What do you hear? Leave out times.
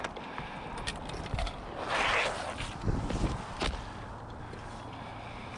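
Asphalt shingles being slid and pressed into place on a roof, with scraping, shuffling and light knocks.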